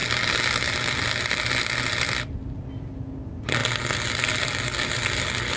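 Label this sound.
welder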